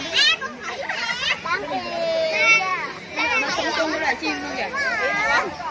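Children's high-pitched voices chattering and calling out excitedly, several at once, rising and falling in pitch.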